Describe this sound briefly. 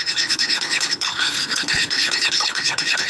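Metal spoon beating a raw egg in a ceramic bowl: a rapid, continuous run of scraping clicks against the bowl, each with a light ringing tone.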